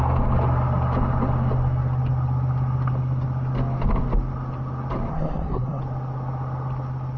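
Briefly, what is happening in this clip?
A stopped car's engine idling with a steady low hum.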